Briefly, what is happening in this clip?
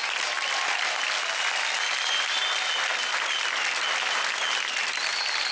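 Studio audience applauding steadily, with a few thin high whistles or cheers over the clapping.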